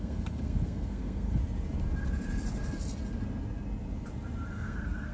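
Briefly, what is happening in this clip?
Low, steady rumble of a car's engine and tyres heard inside the cabin as the car idles and creeps forward in a line.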